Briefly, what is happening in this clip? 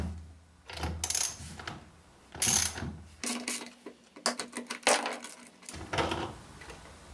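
Socket ratchet wrench clicking as it turns off the axle nuts of a skateboard's wheels. Knocks and clunks of the board, wheels and tools on a wooden workbench.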